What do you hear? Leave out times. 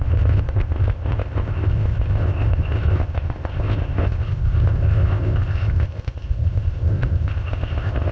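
Soapbox cart running fast downhill on an asphalt road: a heavy, steady low rumble from the wheels and the ride, with frequent short clicks and knocks as the cart jolts over bumps.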